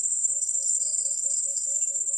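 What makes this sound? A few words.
insects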